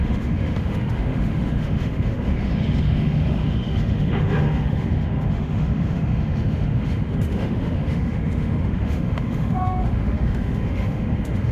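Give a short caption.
City street traffic at night: a steady low rumble of passing vehicles.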